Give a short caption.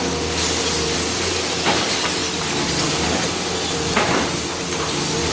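Hyundai long-reach demolition excavator's diesel engine running steadily as its arm tears into the building, with about five irregular crashes of breaking concrete and falling debris.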